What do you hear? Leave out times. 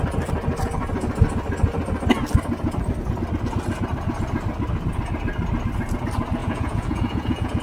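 Motor of an outrigger fishing boat running steadily underway, with occasional sharp knocks.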